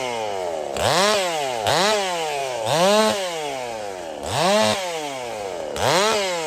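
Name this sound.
chainsaw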